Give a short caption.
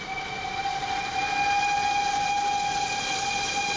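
Carriages of a metre-gauge steam train rolling past close by with a steady low rumble.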